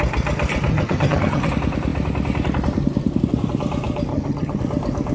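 Small vehicle engine running steadily at low speed with a rapid, even putter.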